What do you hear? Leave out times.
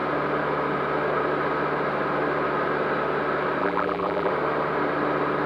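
Cessna 152's four-cylinder Lycoming O-235 engine and propeller running steadily, heard inside the cockpit: an even rumble with a few steady tones through it.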